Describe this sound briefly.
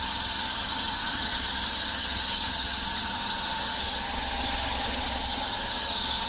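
A high-pressure sewer jetter's engine-driven pump running steadily.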